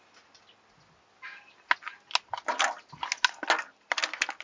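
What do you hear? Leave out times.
Clams clacking against one another and against a stainless-steel pot as they are slid off a plate into the water.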